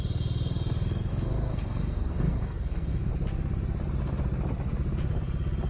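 Bajaj Dominar 400's single-cylinder engine running at low speed as the motorcycle rolls slowly down a lane, with a thin high-pitched squeal in about the first second.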